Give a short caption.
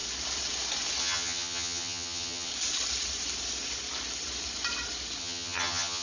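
Pork chops searing in hot oil in a skillet.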